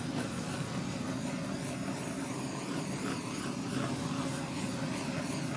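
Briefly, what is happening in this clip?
Handheld butane blowtorch flame hissing steadily as it is passed over wet acrylic pour paint, with no breaks.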